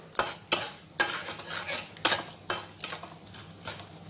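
A spoon stirring mustard seeds, urad dal, chana dal and cumin as they fry in a little hot oil in a pan for a tempering. Irregular sharp clicks and scrapes come two or three times a second over a faint sizzle.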